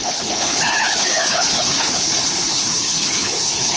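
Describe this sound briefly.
Sea waves breaking and shallow surf washing up the beach, a steady rush of foaming water.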